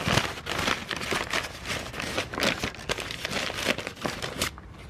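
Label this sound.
packing paper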